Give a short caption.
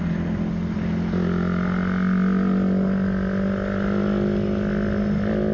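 Suzuki Raider 150 FI's single-cylinder four-stroke engine running under way.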